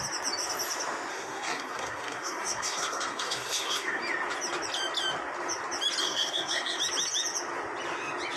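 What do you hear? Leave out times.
A mixed flock of caged birds (mynas, cockatiels, lovebirds and Java sparrows) chirping and chattering together.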